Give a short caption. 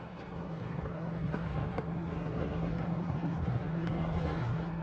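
Outboard motor of an inflatable inshore lifeboat running at speed, a steady hum over the rush of water and wind.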